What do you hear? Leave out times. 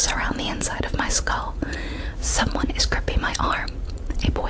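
A woman whispering as she reads aloud from a book, close to the microphone, with small crisp mouth clicks between words.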